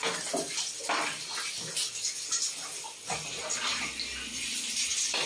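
Handheld shower head spraying water that splatters on a baby monkey and a plastic toilet seat, a steady hiss with irregular sharper splashes.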